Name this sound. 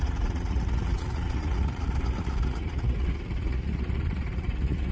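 tractor engine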